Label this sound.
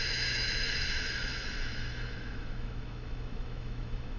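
breathing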